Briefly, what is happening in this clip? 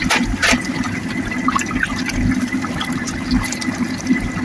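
Beef curry bubbling as it simmers in an open pan, with a wooden spoon stirring through it while the meat's released juices cook down.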